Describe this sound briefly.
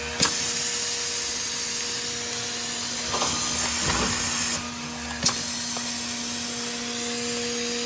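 D&K Europa System B2 laminating machine running steadily: a constant motor hum and hiss.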